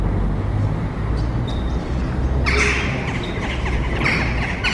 Sound effects > Other mechanisms, engines, machines
Subject : Recording a bell of the "Tour De L'horlogue" in rivesaltes Date YMD : 2025 04 02 Location : Rivesaltes 66600 Pyrénées-Orientales, Occitanie, France. Hardware : Zoom H2N MS RAW mode. Weather : Grey Sky, Little to no wind. Processing : Trimmed and Normalized in Audacity.